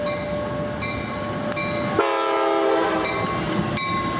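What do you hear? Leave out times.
CSX freight train with EMD SD70M, SD70MAC and SD80MAC diesel locomotives passing close by.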